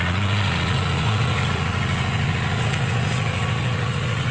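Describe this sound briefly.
Hot oil sizzling and bubbling as battered banana fritters deep-fry in a wok, over a steady low motor hum that runs throughout.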